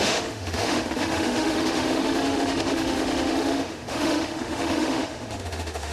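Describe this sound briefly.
Ford sand drag truck's engine running loud. It idles with its pitch stepping up and down several times as the throttle is blipped while the truck is driven down off a trailer.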